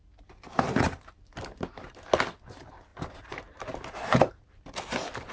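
Box cutter slitting the packing tape and cardboard of a small parcel: irregular scraping cuts mixed with the rustle of the box being handled, the sharpest strokes about half a second in, halfway through and near the end.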